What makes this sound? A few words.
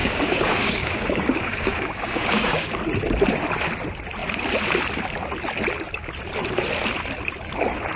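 kayak paddle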